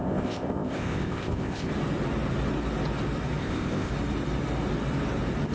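Patrol boat running at speed: steady engine and water noise with wind buffeting the microphone. It drops out briefly just before the end.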